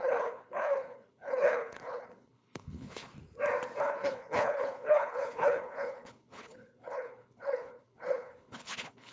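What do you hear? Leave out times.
Dogs barking in a chorus.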